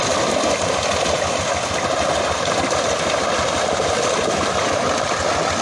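Many fish thrashing in a net held in shallow water, making dense continuous splashing like a fast, uneven rattle.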